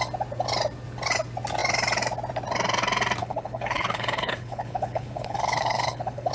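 Raccoon calling: repeated high chittering trills alternating with drawn-out whining calls, several times over, with a steady low hum underneath.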